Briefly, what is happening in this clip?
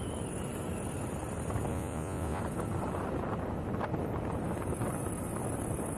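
Steady wind rush over the camera microphone mixed with the rolling noise of an electric skateboard's urethane-sleeved hub-motor wheels on asphalt.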